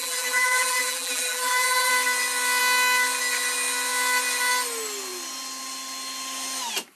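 Cordless drill and a rotary tool both running, with a Cratex rubber-abrasive polishing point rubbing against the spinning rivet gun nose to polish its rivet-head cavity: a steady whine over a rubbing hiss. About five seconds in the rubbing stops and one motor winds down, and near the end the whine cuts off suddenly.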